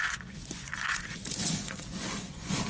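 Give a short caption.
Hands crushing and crumbling brittle dry flakes.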